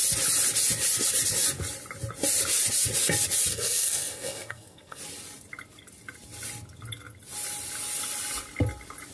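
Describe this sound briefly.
Microfiber dish cloth scrubbing a frying pan and its glass lid with cleaning paste: quick, steady rubbing strokes with a hissy scrape, broken by a few sharp knocks.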